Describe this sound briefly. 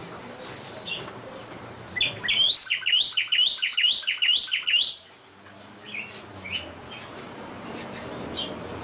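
Northern cardinal singing.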